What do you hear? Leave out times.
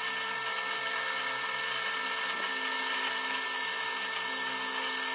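JIB DP15VL floor drill press running with a steady electric-motor and belt-drive hum while its spindle speed is changed with the variable-speed lever.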